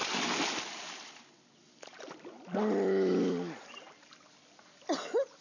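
A big splash into a swimming pool, then water sloshing. About three seconds in comes a loud, open-mouthed yell lasting about a second, and near the end short splashes and gasping voice sounds.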